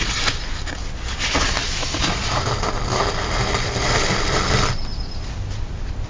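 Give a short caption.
Folded paper signature rustling and sliding as it is handled during hand sewing, with waxed thread drawn through the sewing holes.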